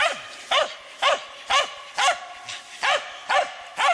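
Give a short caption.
Finnish Spitz bay-barking at game hidden in cover.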